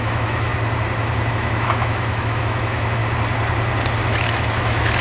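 Diesel train approaching: a steady low engine drone that grows slightly louder, with faint clicks from the wheels on the rails starting about four seconds in.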